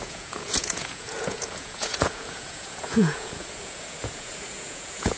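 Footsteps on loose flat stone shards and dry leaves: irregular soft crunches and clicks. A short, low sound with a falling pitch, louder than the steps, comes a little under three and a half seconds in.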